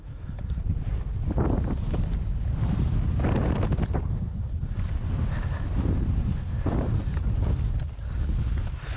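Wind buffeting the microphone of a skier moving fast downhill, a heavy steady rumble. Over it come louder swooshes every two or three seconds as the skis carve through the snow.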